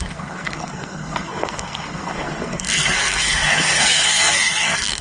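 Spinning reel cranking briefly at the start, then a few faint clicks. From about two and a half seconds in comes a steady buzz lasting some two and a half seconds, as a hooked barracuda pulls line off against the reel's drag.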